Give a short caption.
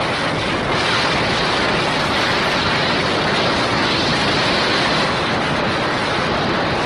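Steady rush of wind buffeting the microphone on a moving motorcycle at highway speed, with no clear engine note showing through.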